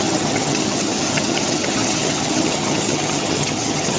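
Steady sizzling of food frying in a wok-style pan on the stove: black-bean dace and Indian lettuce being stir-fried.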